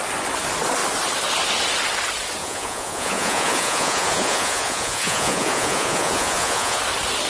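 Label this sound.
waves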